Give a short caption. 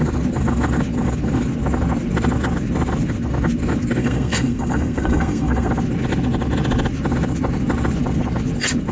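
Wax-based colored pencils scratching faintly across paper in quick, short hatching and cross-hatching strokes, with a few sharp clicks spread through the stretch.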